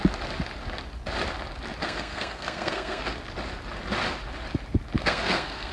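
Plastic mailer bag crinkling and rustling as it is torn open and pulled off a backpack wrapped in clear plastic. The louder rustles come about one, four and five seconds in.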